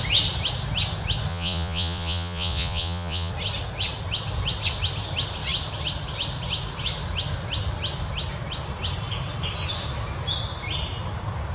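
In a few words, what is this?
chirping animal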